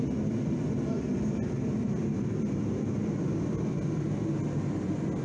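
A steady low mechanical roar from a running machine, unchanging in level.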